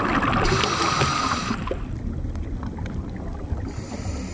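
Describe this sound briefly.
A scuba diver's regulator breathing underwater.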